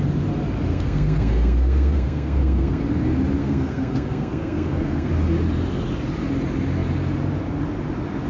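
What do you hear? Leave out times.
Street traffic: motor vehicles driving past.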